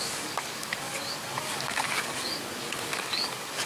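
A bird repeating a short rising chirp about once a second, with several sharp clicks and ticks scattered through, over steady outdoor background noise.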